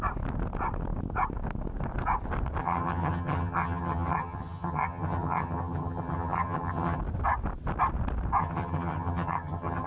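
Beauceron barking repeatedly at a helper in a blind, about two barks a second and stopping just before the end: the guarding hold-and-bark of IGP protection work. A steady low rumble lies underneath.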